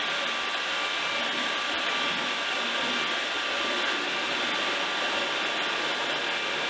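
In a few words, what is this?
mortar mixer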